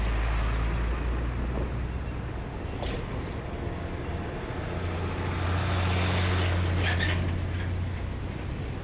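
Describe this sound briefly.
Heavy traffic heard from a motor scooter squeezing between container trucks: deep diesel truck engines rumbling, swelling and fading as the big rigs are passed, over road and wind noise.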